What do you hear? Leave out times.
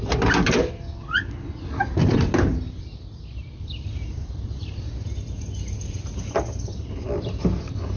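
Front door of a 1957 Chevrolet Bel Air being opened.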